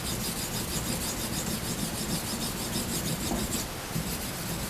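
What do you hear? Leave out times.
Kogatana (small Japanese knife) blade being honed on a wet natural Japanese waterstone: steel scraping and rubbing on the stone in quick, short strokes.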